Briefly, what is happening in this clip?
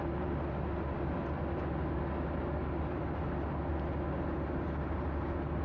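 Steady jet engine and airflow noise inside the cabin of a Ryanair Boeing 737 in cruise, heaviest in the low end and unchanging.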